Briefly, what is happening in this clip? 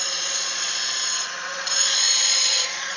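Angle grinder starting up and running with a steady whine, grinding on a steel gate frame in a series of short, louder passes.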